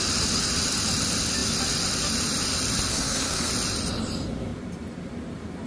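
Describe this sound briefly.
Laser welder running a bead with filler wire.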